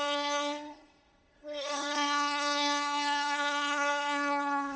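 Indian Railways train horn: a short blast, then after a brief pause a long steady blast of about three seconds on one pitch. A rumbling noise takes over as it stops near the end.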